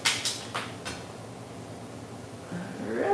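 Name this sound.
handling noise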